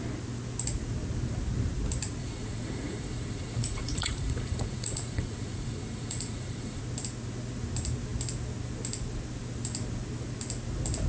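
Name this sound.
computer mouse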